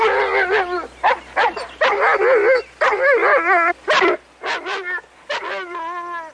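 German shepherd-type dog barking and snarling in a quick series of short calls. The last few calls are longer and waver in pitch.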